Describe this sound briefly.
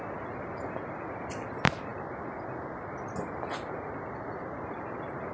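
Steady rushing of a fast-flowing mountain river, with a few light clicks.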